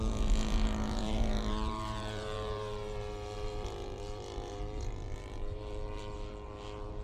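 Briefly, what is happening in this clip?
Engine and propeller of a large-scale radio-controlled warbird model running at high power through take-off and flight, its pitch falling and rising as it flies past, with wind rumbling on the microphone.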